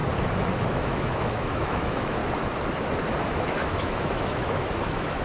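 Steady rush of a shallow river flowing over a gravel riffle.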